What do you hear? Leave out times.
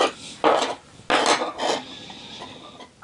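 T-handle hex keys with plastic handles and steel shafts being set down and shifted on a wooden tabletop: several short knocks and light metal clinks.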